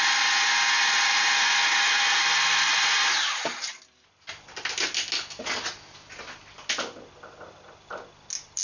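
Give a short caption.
Metal lathe running steadily while it takes a light finishing cut.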